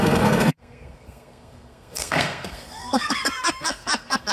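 A loud rushing noise that cuts off abruptly, then quiet, then a single sharp swish-like strike about two seconds in, followed by a quick run of short pulsing bursts, several a second.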